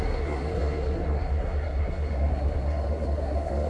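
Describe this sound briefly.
Diesel-electric freight locomotive engines running with a loud, steady low rumble.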